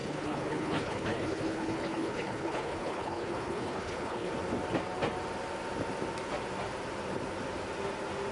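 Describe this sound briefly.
Enoden 500-series electric train running along the track, heard from the driver's cab.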